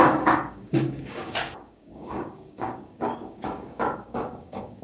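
Scissors snipping through Ankara print fabric along a curved neckline: a faint run of short cuts, about two or three a second.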